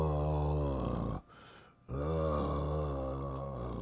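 A man's deep, drawn-out groans in a monster voice, two long groans with a short break about one and a half seconds in, the sound of a man in discomfort from an upset stomach.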